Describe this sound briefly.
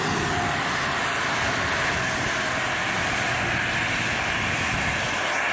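Embraer E190-based business jet's turbines running steadily: a loud rush with a steady whine.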